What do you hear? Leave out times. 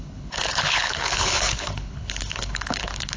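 Hands unboxing a Re-Ment miniature blind box.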